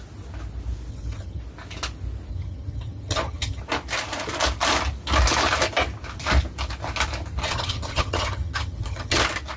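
Plastic parts bags crinkling and rustling in irregular bursts as a kitten walks over them, starting about three seconds in.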